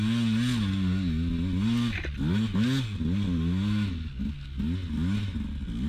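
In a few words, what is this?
motorcycle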